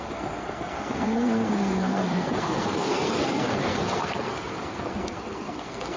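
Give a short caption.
River water rushing and splashing past a bamboo raft running through a riffle.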